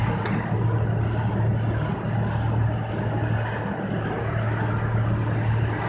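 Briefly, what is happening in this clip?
Epson L1800 inkjet printer running a print job, its print-head carriage shuttling back and forth over the film.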